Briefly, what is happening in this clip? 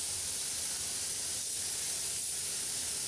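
Gravity-feed paint spray gun hissing steadily as compressed air atomises paint.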